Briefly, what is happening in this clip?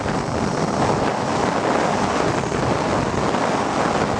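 Model flying wing's propeller motor, heard from the onboard camera.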